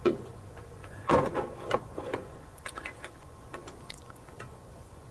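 A few light metallic clicks and knocks, the loudest about a second in, then faint scattered ticks: tools on the engine as its crankshaft is turned over by hand to bring a piston up the cylinder.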